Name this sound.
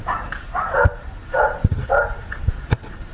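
dog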